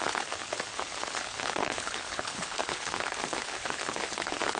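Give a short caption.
Steady rain falling on forest leaves and a tarpaulin shelter, with many separate drops striking.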